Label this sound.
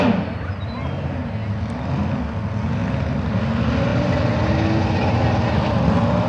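race car engine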